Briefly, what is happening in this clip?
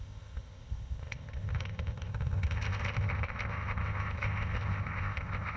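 Airbus A320 jet engines heard inside the passenger cabin, idling with a low rumble and steady whine.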